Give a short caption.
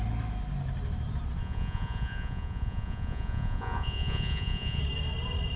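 Street traffic heard from inside a moving vehicle, with a steady low engine and road rumble. Horns honk over it.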